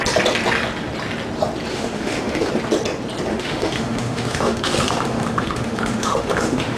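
Milk pouring in a steady stream from a plastic gallon jug into a bowl of cereal, splashing.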